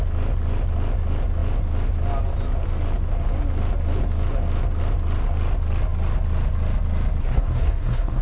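A dB Drag competition car's subwoofer array plays a sustained, extremely loud low bass note, pulsing about four times a second and overloading the microphone. This is an SPL run, with the meter reading close to 150 dB.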